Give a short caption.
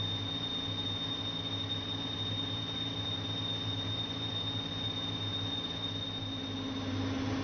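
Weiler Matador lathe running at 1800 rpm on a turning pass, with a steady high whistle from the tool in the cut over the hum of the motor and spindle.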